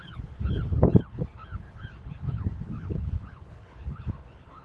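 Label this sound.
shorebird flock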